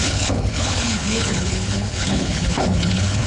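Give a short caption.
Wire being wound by hand around a grey pipe used as a mandrel to form a coil spring: a continuous scraping, rasping sound of wire sliding on the pipe.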